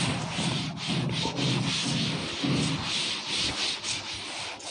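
Cloth duster rubbing chalk off a blackboard in repeated back-and-forth swipes.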